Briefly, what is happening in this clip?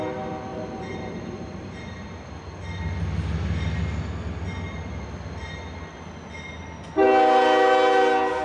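Diesel freight locomotive's five-chime air horn (a Nathan K5HL on a CSX GE ES40DC) sounding three blasts.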